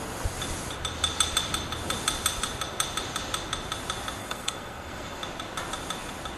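Light metallic ticks and clinks from setting up and zeroing a dial indicator against the end mill. The ticks come several a second for about two seconds, then thin out, with one sharper click near the end.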